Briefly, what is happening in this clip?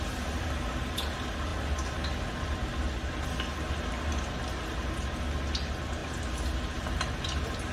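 Battered cauliflower pieces deep-frying in hot oil in a small stainless saucepan: a steady bubbling sizzle with many scattered pops and crackles.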